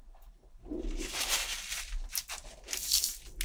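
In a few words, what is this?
tissue paper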